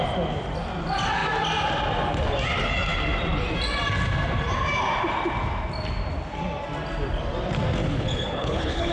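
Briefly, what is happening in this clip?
Players and a coach shouting, echoing in a large sports hall, with the thuds of a futsal ball being kicked and bouncing on the wooden floor.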